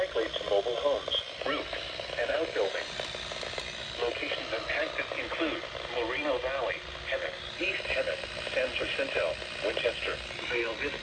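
Several NOAA weather radios reading out a severe thunderstorm warning in an automated voice, the broadcasts overlapping with no pauses. The sound comes through the radios' small speakers.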